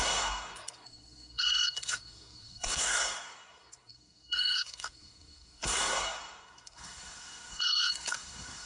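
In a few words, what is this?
pistol shot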